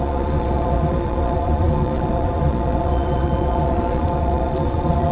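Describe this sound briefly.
Yokohama Municipal Subway 3000A train's onboard electrical equipment giving a steady hum of several whining tones, one of them pulsing, over a low rumble, with no rise or fall in pitch.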